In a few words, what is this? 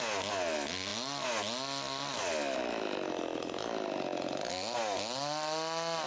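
chainsaw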